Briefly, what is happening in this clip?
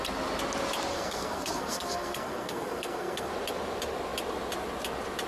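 Steady road and engine noise heard from inside a moving car's cabin.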